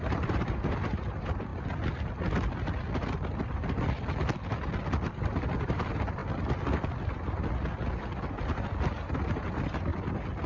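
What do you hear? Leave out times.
Indian Railways passenger train running at speed, heard from an open carriage window: a steady rumble with rapid clatter of the wheels on the rails, under heavy wind buffeting on the microphone.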